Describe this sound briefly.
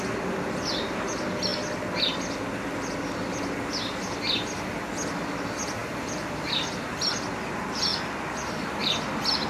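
Small birds chirping, short high chirps coming singly and in quick clusters of two to four, over a steady background rush.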